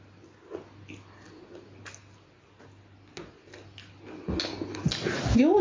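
A person chewing a mouthful of food, with soft scattered mouth clicks. Near the end a few low thumps, then a voice starts with a rising and falling vocal sound.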